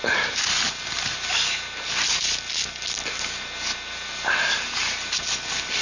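Short rustles, scuffs and strained breaths of a person pushing up from a kneel under a very heavy backpack, several brief bursts with a busier cluster near the middle.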